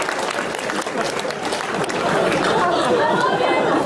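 Audience laughing and chattering loudly at a joke, with scattered clapping in the first second or so.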